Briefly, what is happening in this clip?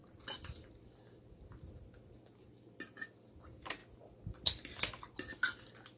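Eating sounds: a metal fork clinking and scraping on a ceramic plate of food in irregular short clicks, with chewing in between.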